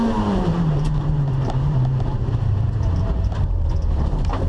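Rally car engine heard from inside the stripped cockpit, with its revs falling steadily for about four seconds as the driver lifts off, then holding low near the end. Road and tyre noise run under it, with a few light knocks.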